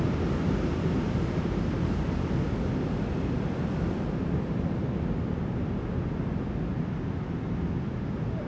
Köln, Hans-Böckler-Platz
night ambience, pedestrians, bikers, cars and trains